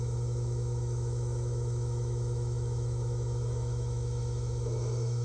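Converted Precision Matthews PM-30MV milling machine running steadily, its end mill cutting the steel Glock 19 slide: a loud, unbroken machine hum with steady higher tones over it.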